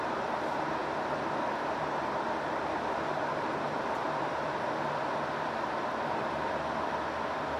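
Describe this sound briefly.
Hino Profia truck driving at steady speed on an expressway, heard from inside the cab: a constant rush of road and wind noise over a low, steady engine hum.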